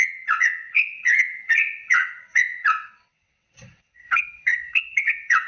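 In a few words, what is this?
bulbul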